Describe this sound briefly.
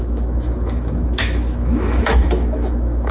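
Handling noise from a 3D printer being turned back upright on a countertop: a few scattered knocks and rattles of its plastic and metal frame over a low steady hum.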